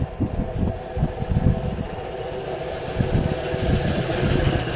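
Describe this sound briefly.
Hi-rail pickup truck approaching and passing on the rails: its engine runs over a low, uneven rumble, with a steady whine from the wheels on the track.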